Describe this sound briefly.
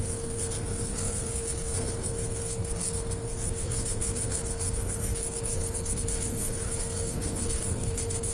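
Toothbrush bristles scrubbing baking-soda paste against a steel knife blade to scour off rust.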